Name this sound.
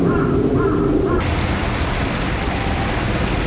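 bird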